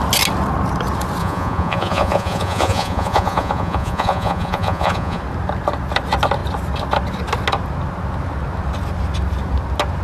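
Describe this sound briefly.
Small sharp plastic clicks and taps as bulb sockets are twisted into the back of a Honda Civic taillight housing.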